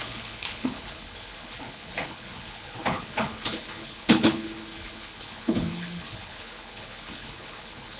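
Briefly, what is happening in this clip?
Kitchen tap running steadily into a sink as dishes are washed.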